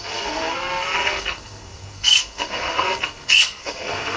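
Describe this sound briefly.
Small electric drive motors of a hobby robot car whining, their pitch rising and falling as the car drives off and turns.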